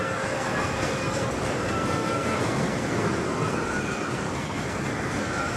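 Riders on a half-pipe thrill ride screaming in a series of long high cries, one every second or two, over the steady rolling noise of the ride car on its track.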